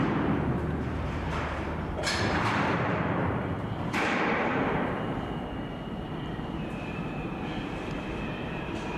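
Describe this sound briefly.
R160 subway train approaching and pulling into an underground station.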